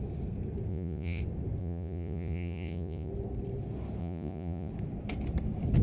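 Wind rumbling on the camera microphone. Near the end come a few sharp clicks, then a loud burst of wind buffeting and handling noise as the camera swings round.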